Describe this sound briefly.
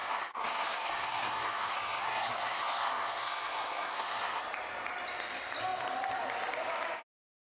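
Sound of an indoor basketball game: the ball bouncing on the court amid continuous crowd noise and voices in the hall.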